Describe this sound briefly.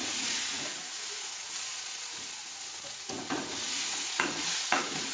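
Prawns sizzling in hot oil in a steel kadai while a metal spatula scrapes them out of the pan, with repeated scrapes and clinks of the spatula against the steel.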